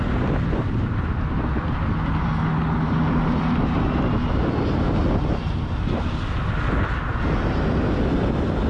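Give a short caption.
Steady rush of wind on the microphone with road and motor noise from a Dualtron X2 Up electric scooter being ridden.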